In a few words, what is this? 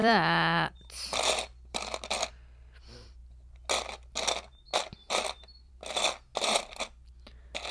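LEGO bricks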